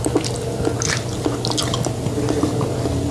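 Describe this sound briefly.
Close-up mouth sounds of chewing a soft chocolate-coated, marshmallow-filled donut: wet smacks and clicks scattered throughout.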